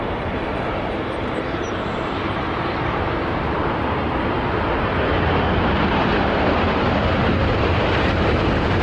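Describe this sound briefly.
Roar of a Boeing 777's twin GE90 jet engines on the landing rollout just after touchdown.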